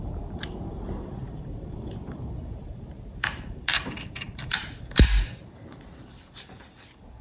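Sharp metal clicks of an Allen key on the mounting screw of a metal L bracket under a camera body: a few faint ticks, then four clicks a little over two and a half seconds in, the last the loudest, a knock.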